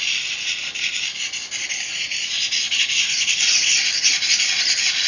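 Steel knife blade scraping against a sharpening stone in quick, continuous strokes, stopping suddenly right at the end.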